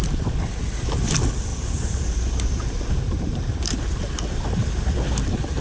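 Steady low rumble of wind buffeting the microphone on an open boat, with water moving against the hull and a couple of sharp clicks.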